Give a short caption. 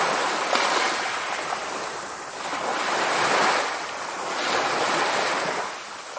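Small waves washing up onto a sandy beach and draining back.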